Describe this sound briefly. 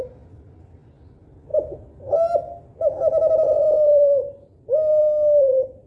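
Spotted dove (derkuku, Kelantan type) cooing. First a long, even coo and a closing coo that falls away.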